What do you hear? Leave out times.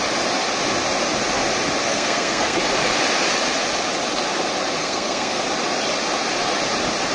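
Rough, stormy surf breaking and washing up a sandy beach, a steady rushing hiss.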